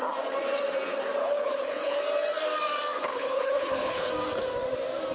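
Race car engines circulating on the circuit, blending into a steady, slightly wavering drone.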